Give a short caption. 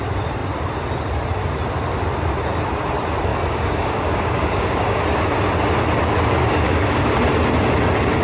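Thai diesel-hauled passenger train approaching and passing close by: a low rumble builds.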